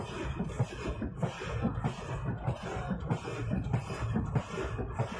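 Pneumatic forging hammer, 2000 kg class, pounding a red-hot ring blank: a rapid, uneven run of heavy thuds.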